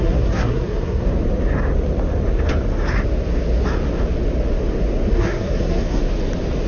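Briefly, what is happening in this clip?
Steady, loud low rumble of wind buffeting a body-worn camera's microphone, with a few light clicks from handling the spinning rod and lure.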